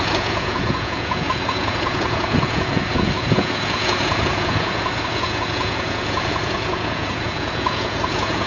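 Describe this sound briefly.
Class 50 diesel locomotive's English Electric 16-cylinder engine idling just after a cold start in deep frost.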